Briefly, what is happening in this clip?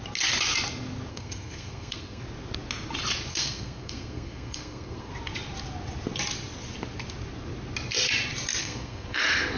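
Quick clicks, taps and metallic clinks of tools, screws and metal parts being handled while a flat-screen TV is taken apart.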